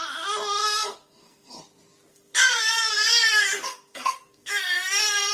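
A five-month-old baby crying in long, high wails. The first wail ends about a second in, a second one comes near the middle, and a third starts near the end.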